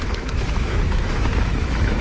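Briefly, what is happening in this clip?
Wind noise on the microphone as a mountain bike rolls quickly down a dirt singletrack, with tyre noise on the dirt and clusters of rattles and clicks from the bike over rough patches.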